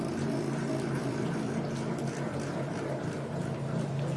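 Steady hum of a small electric motor driving a shell-wrapping machine, running continuously, a little louder near the end.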